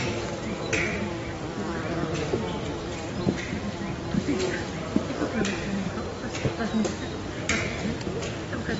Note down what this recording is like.
Rathen, Elbe Sandstone Mountains, Saxon Switzerland (Sächsische Schweiz), in the forest below Bastei rocks. A singer in the for forest, walkers and wanderes passing by, (Sony PCM D50)